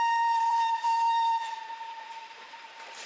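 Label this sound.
train horn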